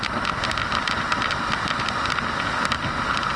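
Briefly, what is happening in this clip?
Suzuki V-Strom 1050XT's 1037 cc V-twin running steadily at road speed, heard from the handlebars with wind rushing over the microphone.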